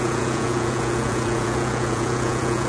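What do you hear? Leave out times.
Engine of a Wood-Mizer LT28 portable band sawmill running steadily at an even pitch.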